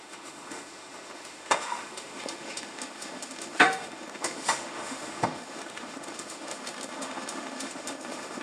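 Tilapia with tomatoes simmering in vinegar broth in a frying pan on an electric stove: a steady bubbling sizzle, with a few sharp clicks, the loudest about three and a half seconds in.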